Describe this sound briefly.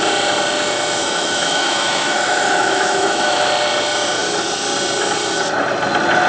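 Bench belt sander running while a small brass spacer washer, held on a bolt, is ground against the moving belt. A steady grinding hiss over the motor's hum.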